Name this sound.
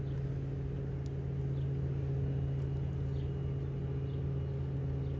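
ship engine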